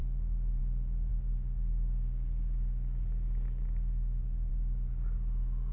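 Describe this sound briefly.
A steady low droning hum under faint hiss.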